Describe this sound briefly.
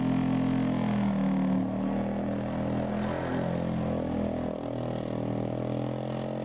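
Daedong hydraulic vibratory pile driver on an excavator running: a loud, steady mechanical drone with several held pitches as it vibrates steel piles into the ground.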